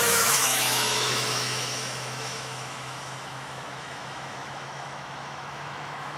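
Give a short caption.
Steady dual-carriageway road traffic.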